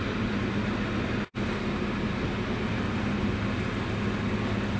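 Steady low drone with a hum and hiss from a passing coastal container ship's diesel engine. The sound drops out for an instant about one and a half seconds in.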